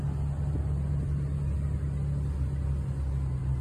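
A sightseeing boat's engine running steadily while the boat cruises along, a low, even drone.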